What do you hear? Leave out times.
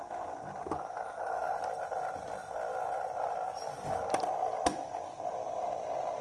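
Small battery motor of a plastic toy washing machine running with a steady whirring hum as it spins the drum.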